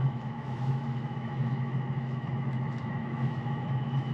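Steady low mechanical drone of running machinery, unchanging throughout, with several thin steady higher tones over it.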